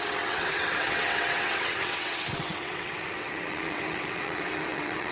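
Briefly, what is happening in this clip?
Table saw motor running steadily with a disc of 180 gsm paper fitted in place of the saw blade, as a strip of duplex cardboard about 2 mm thick is pushed into the spinning paper.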